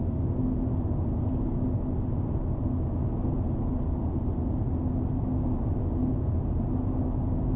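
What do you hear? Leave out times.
Steady in-cabin running noise of a Mazda ND Roadster cruising at expressway speed: engine drone with a steady low hum, mixed with tyre and road noise.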